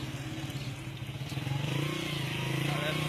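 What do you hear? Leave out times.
A small motor scooter engine running steadily, its pitch dipping and returning several times, with people talking over it.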